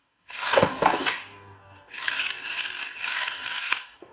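A Beyblade launched with a Sparking string launcher into a plastic stadium. About half a second in comes a sudden loud burst as the string rips and the top lands. The top then spins on the stadium floor with a steady whirring scrape.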